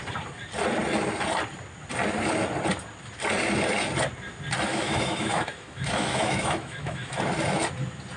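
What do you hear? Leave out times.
Milk squirting from a cow's teats into a bucket of frothy milk during hand milking.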